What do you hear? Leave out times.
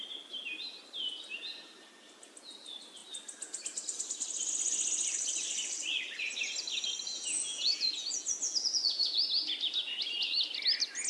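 Songbirds singing in repeated bouts of rapid high trills and chirps, with quieter pauses between the bouts.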